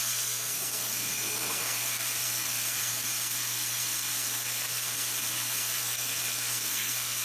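Pet force dryer blowing at full power: a very loud, steady rush of air over a motor hum, blasting the excess water out of a freshly bathed terrier's coat. Near the end it drops abruptly to a lower, quieter level.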